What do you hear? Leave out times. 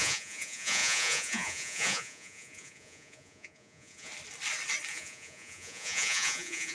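Thin plastic bags and a clear plastic garment cover rustling and crinkling in irregular bursts as clothes are pulled out and handled, with quieter pauses between handfuls.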